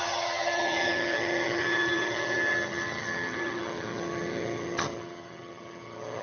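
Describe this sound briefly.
Small quadcopter drone's propellers running with a steady whine.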